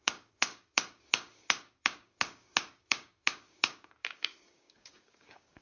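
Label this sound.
hammer on anvil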